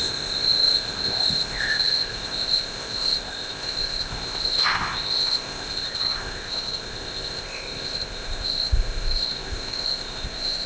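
Insect chirping: a high, steady pulsing chirp repeating about twice a second, faint in the quiet evening air.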